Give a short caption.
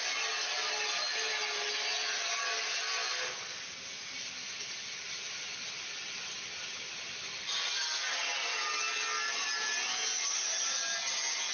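Angle grinder cutting into a steel drum: a continuous, loud grinding with the motor's pitch wavering under load.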